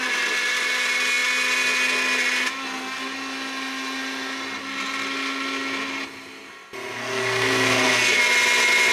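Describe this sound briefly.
Mini CNC engraving machine's spindle running with a steady whine while its V-bit routs letters into a wooden board.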